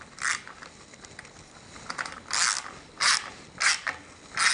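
Socket ratchet clicking in short bursts, five or six strokes, as the nut on an M6 stud is tightened down.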